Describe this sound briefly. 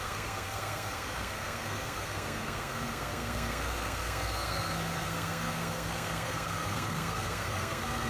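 Electric hair clipper running steadily while it is worked up the back of the neck and head.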